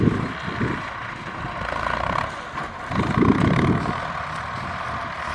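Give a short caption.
Ford 6600 diesel tractor engines running while a front blade pushes soil.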